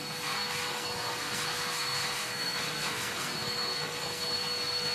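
Small cordless dog-grooming trimmer running with a steady hum as it clips the hair from between the pads on the underside of a spaniel's paw.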